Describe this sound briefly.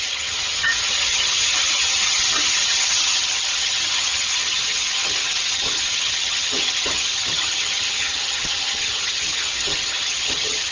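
Water-thinned spice paste hitting hot oil and cumin seeds in a nonstick frying pan.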